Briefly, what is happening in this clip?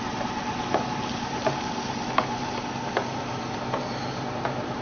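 Small battery-powered hobby motor spinning a plastic propeller, running steadily with a whir.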